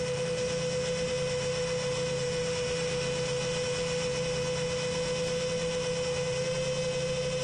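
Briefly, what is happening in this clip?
Seven-inch long-range quadcopter's motors and three-blade propellers whining steadily at cruising throttle: one steady pitch with a row of overtones over a low rumble.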